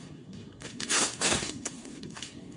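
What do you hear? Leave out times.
A Topps Match Attax limited edition card packet being torn open by hand: the wrapper crinkles, with several short ripping tears.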